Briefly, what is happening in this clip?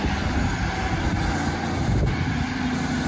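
Transport for Wales Class 150 diesel multiple unit running under power as it passes close beneath, its engines giving a steady low drone. A few sharp thumps come from the wheels over rail joints.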